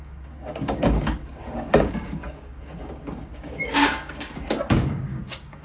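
Aixam Crossline microcar's tailgate being worked loose and lifted off its hinges by hand: a string of irregular knocks and clunks, the loudest about two seconds in, over a steady low hum.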